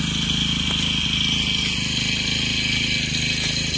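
Small engine running steadily at low speed, with a steady high-pitched drone above it.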